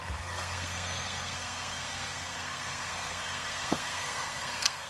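Handheld electric heat gun running steadily, its fan blowing hot air to shrink heat-shrink tubing over a soldered wire splice. It cuts off at the very end.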